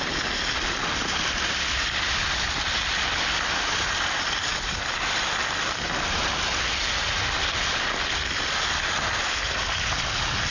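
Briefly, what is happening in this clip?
Steady rushing of wind over the microphone and skis sliding on snow during a downhill run, surging and easing a little.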